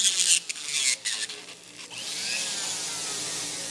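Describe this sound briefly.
Small pencil-type die grinder spinning up and grinding on a steel plate: a steady whine under harsh metal-on-metal grinding.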